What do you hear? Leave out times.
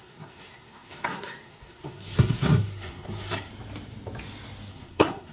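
Kitchen cupboard and dishes being handled: a few separate knocks and clinks.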